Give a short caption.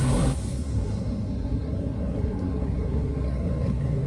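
Turbocharged LS V8 in a Malibu wagon accelerating hard, heard from inside the cabin.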